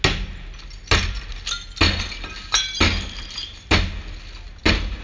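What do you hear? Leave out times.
A crowbar repeatedly striking SILATEC burglary-resistant window glazing in a forced-entry test.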